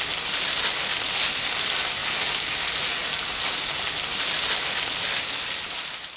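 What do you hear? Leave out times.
Shredded cheese sizzling and crackling as it melts and fries into a lacy crisp in a nonstick frying pan.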